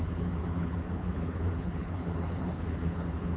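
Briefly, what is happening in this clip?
Interior running sound of a JR West 223 series 2000 EMU motor car at speed: steady wheel-and-rail rumble with the even hum of its Toshiba IGBT-inverter-driven traction motors and a faint high steady tone.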